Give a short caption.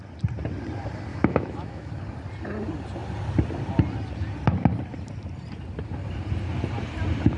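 Aerial firework shells bursting overhead.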